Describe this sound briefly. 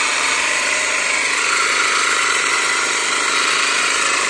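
Makita DJV181Z 18 V cordless jigsaw with a brushless motor, running steadily with no load, its blade stroking freely in the air: a continuous mechanical whine.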